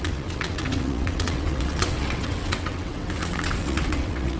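Irregular light clicks and taps as a plastic-gloved hand pats and presses breading powder onto a fish on a plate, over a steady low hum.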